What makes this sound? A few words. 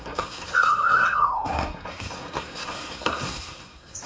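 whistle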